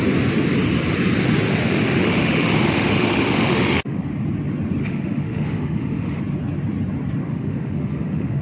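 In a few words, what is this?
wind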